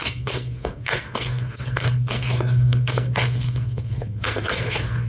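Tarot cards being shuffled by hand: a quick, irregular run of papery flicks and snaps, several a second, over a low steady hum.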